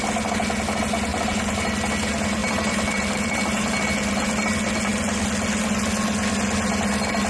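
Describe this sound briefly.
2016 Chevy Tahoe's 5.3-litre V8 idling steadily, with a rattle from under the truck. The rattle comes from the inside of the driver-side catalytic converter crumbling apart.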